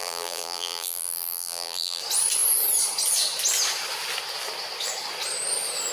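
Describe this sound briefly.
Forest ambience: many short, high-pitched bird chirps come and go over a steady high insect whine and a soft background hiss.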